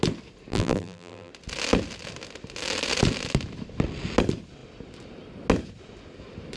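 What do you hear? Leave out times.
Aerial fireworks bursting overhead.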